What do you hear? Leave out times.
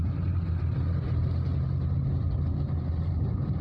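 Engine of a small open-sided passenger vehicle running steadily with a low hum, heard from inside as it drives, with a hiss of tyres on the wet road.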